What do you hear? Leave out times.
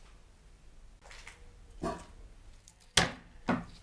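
Aluminium foil and baking paper crinkling and rustling as a foil parcel of roasted beef is pulled open by hand.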